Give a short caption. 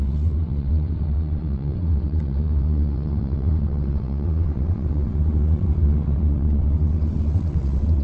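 Steady low road and engine rumble inside a moving car's cabin.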